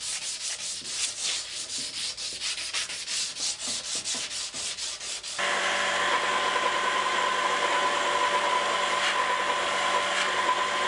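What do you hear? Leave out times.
A forged spring-steel sword blade being sanded by hand with abrasive paper, in quick back-and-forth rubbing strokes.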